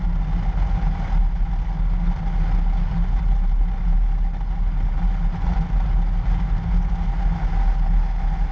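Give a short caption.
2013 Toyota FJ Cruiser driving on a snow-covered road: a steady, loud rumble of engine, tyres and passing air, picked up by a camera mounted on the outside of the body.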